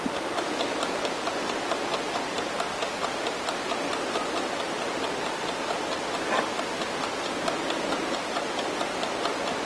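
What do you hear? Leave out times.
Bodum wind-up mechanical kitchen timer ticking faintly and steadily as it counts down.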